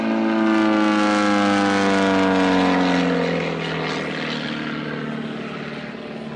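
Pitts Special S1-S biplane's 180-horsepower engine and propeller heard close up from the cockpit, loud and steady at first, its pitch sinking steadily and its level easing off as the aircraft pulls up into a steep climb and slows.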